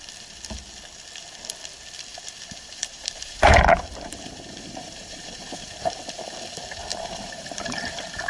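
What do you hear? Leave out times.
Underwater ambience through an action camera's housing.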